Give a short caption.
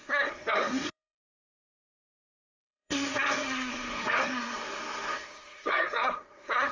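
A dog whining and yelping: long drawn-out cries that slide up and down in pitch, alternating with runs of short, quick yips.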